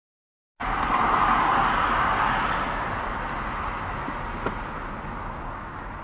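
Steady road and engine noise of a car driving, picked up by the dashcam inside the cabin, cutting in abruptly about a second in and slowly fading. A faint click comes about four seconds in.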